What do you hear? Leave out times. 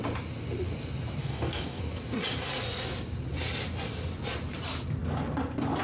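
Several knocks and clatters, like cupboard doors and drawers being opened and shut, spread unevenly.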